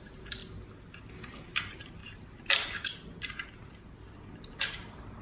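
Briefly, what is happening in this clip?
Plastic wire-harness plugs being pulled out of an electric scooter's controller board, with irregular sharp clicks and the rustle and rattle of the wires being handled.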